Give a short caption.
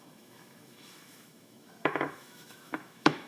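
Cookware clatter from a spatula and frying pan as julienned ginger is stirred in oil: scattered clicks and light scrapes.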